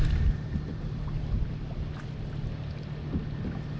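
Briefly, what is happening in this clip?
Small boat under way on a river: water washing against the hull over a steady low hum, with wind on the microphone.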